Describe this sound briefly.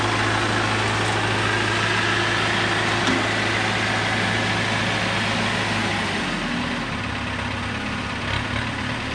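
The diesel engine of a JCB 508 Loadall telehandler running steadily as the machine handles a load of lumber.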